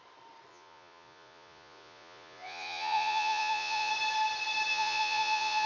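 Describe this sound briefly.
Narrow-gauge steam locomotive's whistle blowing long blasts.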